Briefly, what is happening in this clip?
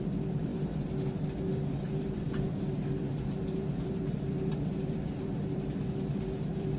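Kitchen range hood extractor fan running steadily with a constant hum, over the hiss of food frying in a pan.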